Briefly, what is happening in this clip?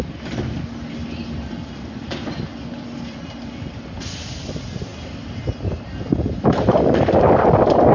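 Distant International Heil Durapack 5000 rear-loader garbage truck running, with a few light knocks.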